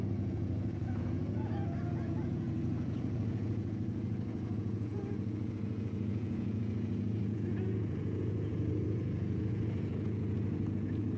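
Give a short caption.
A motor vehicle engine running steadily.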